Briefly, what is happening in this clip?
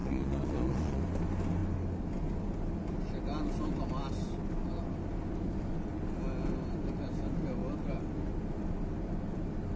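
Engine drone and tyre noise of a moving road vehicle, heard from inside the cab while it drives along an asphalt road.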